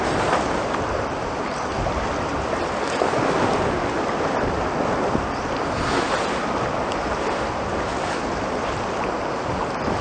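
Sea surf washing steadily with wind noise on the microphone. A few brief louder swishes rise out of it, the loudest near the end.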